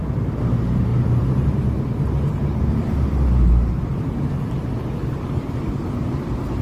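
Wind blowing across a phone microphone: a low, uneven rumble that swells loudest about two and a half to three and a half seconds in.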